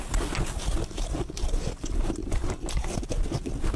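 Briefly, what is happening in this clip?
Mouthfuls of fresh, powdery snow being bitten and chewed close to the microphone: a dense, irregular crunching and crackling, with snow crushed in the hands, over a steady low rumble.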